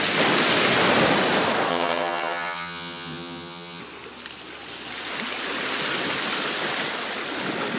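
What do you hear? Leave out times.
Choppy sea surf washing up over a sandy beach.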